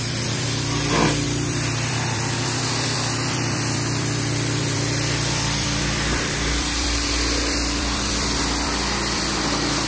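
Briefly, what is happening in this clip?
Pressure-washer wand spraying a high-pressure water jet onto a concrete walkway: a steady hiss of water over the machine's constant hum.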